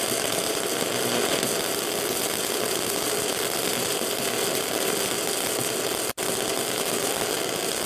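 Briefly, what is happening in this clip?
Stick-welding arc from a 4 mm electrode on a WR0-250 welder, crackling steadily as the rod melts a bead into a steel plate.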